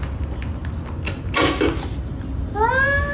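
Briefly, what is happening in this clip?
Clay piggy bank being struck with a small mallet.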